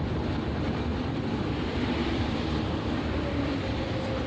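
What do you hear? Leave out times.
Steady running noise of an intercity passenger train, heard from the carriage window, with road traffic passing alongside.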